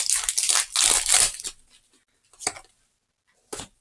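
Foil Pokémon Darkness Ablaze booster pack wrapper being torn open, a crackly crinkling tear lasting about two seconds. Later come two short faint ticks.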